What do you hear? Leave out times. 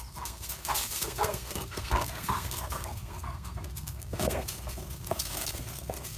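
Great Dane panting while moving over dry leaf litter, with many short crackles from the leaves underfoot.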